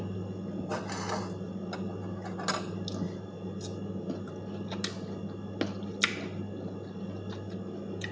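Biting and chewing slices of sour green mango: a few short, sharp crunches and mouth clicks, the loudest about two-thirds of the way in, over a steady low hum.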